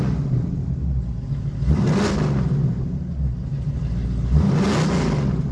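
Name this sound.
car engine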